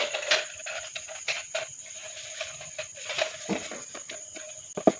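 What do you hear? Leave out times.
Thin aluminium drink can clicking, crinkling and scraping as a rolled can-metal divider is pushed and worked into it with a small metal tool: a scatter of sharp clicks.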